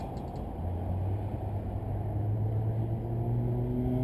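2011 Ford Fiesta's 1.6-litre four-cylinder engine accelerating, heard from a distance. Its note comes in about a second in and rises slowly in pitch while growing louder, over a steady low rush of background noise.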